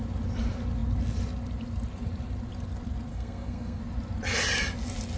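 Boat motor running steadily with a low rumble, with short rushing noises about half a second in and again near the end.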